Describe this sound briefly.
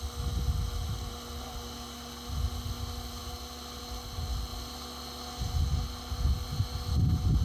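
Goblin radio-controlled helicopter running with a steady whine of several even tones.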